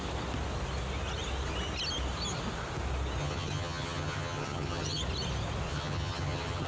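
Open-air ambience with a steady low rumble, faint bird calls about two seconds in and again about five seconds in, and a few faint taps.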